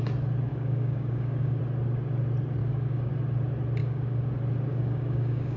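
Steady low hum with a faint noisy background, broken by a few faint short ticks.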